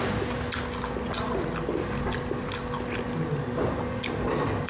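Close-miked chewing of soft cooked starfish roe, with sharp wet mouth clicks scattered through and a louder smack about four and a half seconds in.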